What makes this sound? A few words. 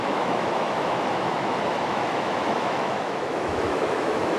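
river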